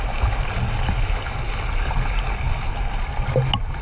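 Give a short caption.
Water and trout pouring down through a hole in the ice, heard underwater: a steady low rushing and bubbling.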